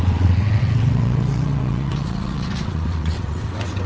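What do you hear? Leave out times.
Motor scooter engine running close by.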